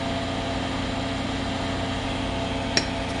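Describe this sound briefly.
Solder-fume exhaust fan running steadily with a hum, with three light clicks of small tools against the circuit board, two close together early and one later.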